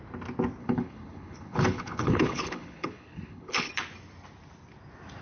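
Keys jangling on their ring as a key is turned in the cylinder lock of a trailer's door, with clusters of clicks and rattles about one and a half and three and a half seconds in as the door is unlatched and pulled open.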